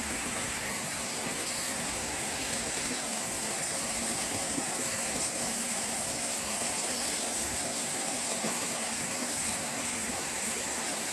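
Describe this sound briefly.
Steady rushing of a shallow river running over rock below a dam spillway, an even, unbroken water noise.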